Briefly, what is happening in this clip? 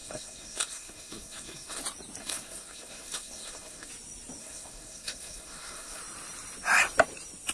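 Chewing and mouth-smacking of a man eating rice and pork trotter with his hands, with many soft clicks, over a steady high-pitched insect chorus.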